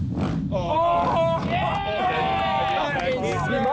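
A dirt bike's engine running with a low, fast pulse. From about a second in, people's drawn-out shouts ride over it.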